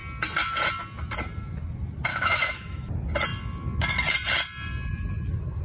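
Stainless steel flame ring clinking and scraping against the rim of a stainless steel smokeless fire pit as it is fitted on. About half a dozen light metallic knocks in the first five seconds, several ringing briefly like a small bell.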